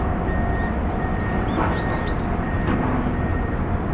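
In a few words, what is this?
outdoor ambience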